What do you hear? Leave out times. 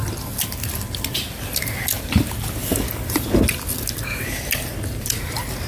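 People biting into and chewing crunchy raw fruit slices, with sharp crunches scattered irregularly throughout.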